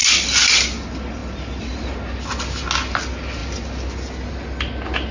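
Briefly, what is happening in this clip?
Plastic stand parts and a metal rail and rod being handled and fitted together: scattered light clicks and knocks.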